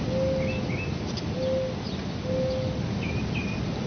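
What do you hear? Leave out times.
Birds calling over a steady low wash of distant surf.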